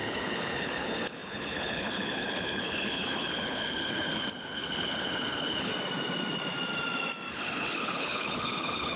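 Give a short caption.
Keikyu 2100-series electric train braking along the platform: its inverter motors whine in several tones that fall slowly and steadily in pitch as it slows, over the rumble of the wheels.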